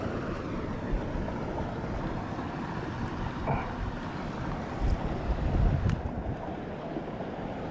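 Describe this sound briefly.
Steady rush of moving water, with wind on the microphone and a few brief knocks or splashes.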